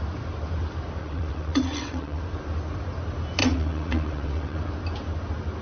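Metal slotted spoon stirring chickpea curry in a nonstick frying pan, scraping and knocking against the pan a few times, the sharpest clink about three and a half seconds in. A steady low hum lies underneath.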